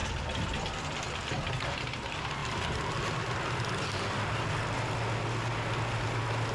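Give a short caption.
Wild mouse roller coaster heard from aboard the car as it sets off: a loud, steady mechanical running noise.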